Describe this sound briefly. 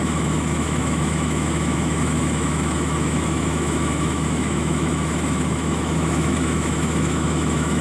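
Rice combine harvester running steadily while cutting and threshing, heard from on the machine: a constant engine drone with the whine of its machinery, unchanging throughout.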